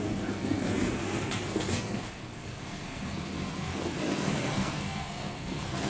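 Plastic balls in a ball pit rustling and clattering as children wade through them, with a few light clicks and a low steady hum underneath.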